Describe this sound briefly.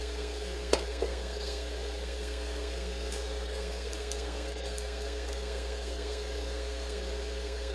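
Steady room tone of electrical hum and hiss.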